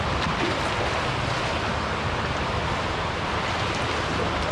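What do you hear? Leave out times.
Choppy saltwater sloshing steadily against concrete pier pilings and the kayak hull.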